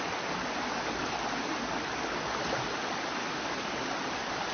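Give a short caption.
Stream water rushing and splashing steadily through a breach in a beaver dam being raked apart, the pent-up water draining out. A few light knocks sound over it.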